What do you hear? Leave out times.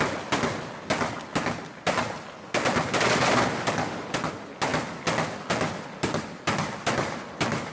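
A row of antichi mortaletti liguri, traditional Ligurian small black-powder mortars, going off one after another as they are lit in turn.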